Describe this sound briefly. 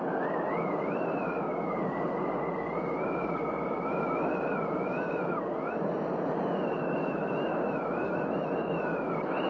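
Storm noise of heavy rain and wind.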